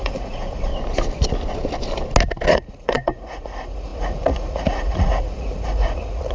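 A rock climber's hands and rock shoes scuffing and tapping on the rock face, heard close up, with several sharp knocks. The loudest knock comes about two seconds in and a quick pair follows just under a second later, over a steady low rumble.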